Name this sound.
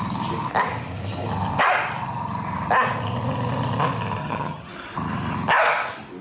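dog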